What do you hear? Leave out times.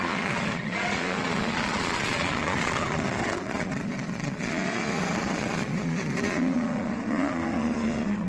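Car engine revving high in a burnout, its rear tyres spinning and screeching on the pavement without pause.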